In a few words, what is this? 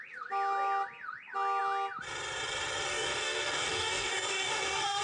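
car alarm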